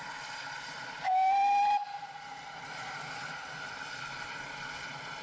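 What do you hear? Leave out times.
GWR steam tank locomotive working a passenger train past.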